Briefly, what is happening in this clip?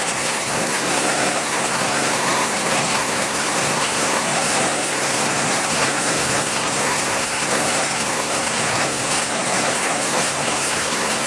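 Heavy hail falling: a dense, steady clatter of countless hailstones hitting the ground.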